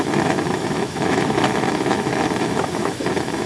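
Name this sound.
noise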